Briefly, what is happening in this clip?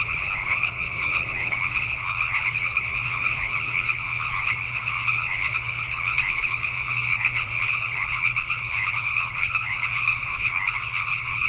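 Dense chorus of many Pacific tree frogs calling over one another without a break, with a low steady hum underneath.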